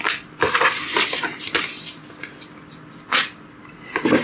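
Paper leaflets and cardboard packaging being handled: scattered rustles and sharp snaps, the loudest one about three seconds in.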